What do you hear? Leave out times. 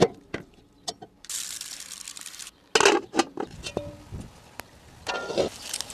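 Kitchen handling sounds of raw beef marrow bones and metal cookware: scattered knocks and clatter.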